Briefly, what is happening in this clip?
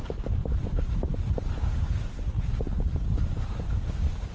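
Wind buffeting the microphone as the skier moves downhill, with skis scraping and clattering over bumpy, uneven spring snow: a steady low rush broken by many quick, irregular ticks.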